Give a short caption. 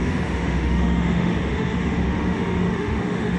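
Diesel engine of an ALS intercity coach running as the bus pulls away slowly.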